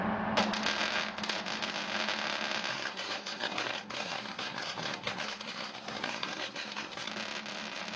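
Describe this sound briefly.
A steady low hum.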